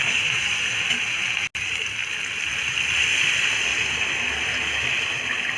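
Water poured in a steady stream from a jug into a kadai of fried, masala-coated potatoes, splashing into the pan, with a metal spatula stirring. The water goes in once the masala has been fried down and the oil released, to make the thin curry gravy. The sound cuts out for an instant about one and a half seconds in.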